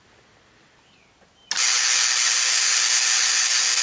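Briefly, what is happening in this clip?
Tesla coil firing.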